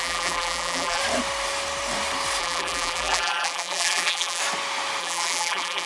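Canister vacuum cleaner running with a steady whine over its suction noise, the hose nozzle working in a car's footwell.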